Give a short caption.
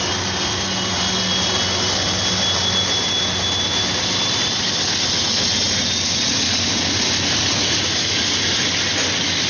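A freight train of empty tank cars rolling past at speed, with a steady loud rumble of steel wheels on rail.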